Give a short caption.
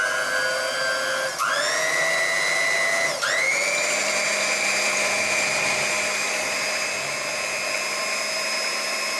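Electric hand mixer whipping cream in a glass bowl.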